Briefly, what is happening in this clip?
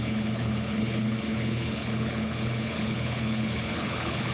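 A DC-3's twin radial piston engines running steadily, mixed with the OH-6A Loach helicopter flying nearby.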